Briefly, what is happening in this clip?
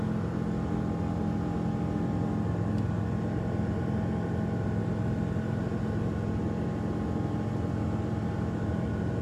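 Light aircraft's piston engine and propeller heard from inside the closed cockpit in cruise flight: a steady, unchanging drone.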